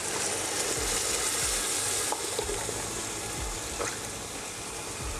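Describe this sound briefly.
Milk poured onto hot fried vermicelli, dates and nuts in a pan, sizzling and hissing loudly.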